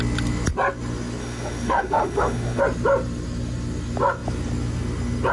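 A dog barking in short, separate barks, about eight of them spread over the few seconds, over the steady hum of a running air-conditioner condenser unit. A single sharp click comes about half a second in.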